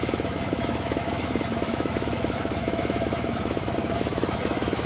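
Homemade engine-driven circular sawmill running steadily as a log is fed through it: a fast, even chugging with a steady tone above it.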